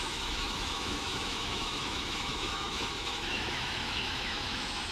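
Dump truck running while its dump body tips up and unloads gravel, a steady, even noise heaviest in the low end.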